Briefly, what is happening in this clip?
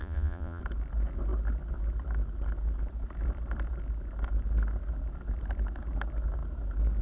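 Steady low rumble of a mountain bike riding over a rough gravel track, from tyre and frame vibration and wind on the microphone.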